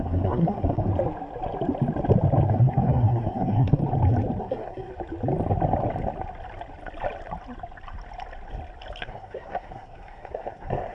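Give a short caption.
Water sloshing and gurgling around a GoPro camera held at the sea surface.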